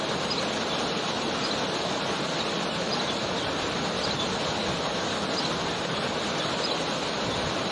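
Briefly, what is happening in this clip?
Waterfall pouring steadily onto rock, a loud, even rush of falling water.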